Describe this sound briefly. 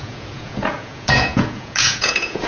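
Dismantled carburetor parts, a metal body, float bowl, spring and slide, being handled and set down into a wire-mesh cleaning basket on a wooden bench: a string of light, irregular metallic clinks and knocks.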